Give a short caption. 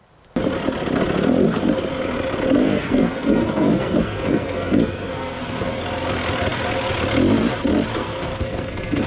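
KTM 300 XC-W two-stroke single-cylinder dirt bike engine.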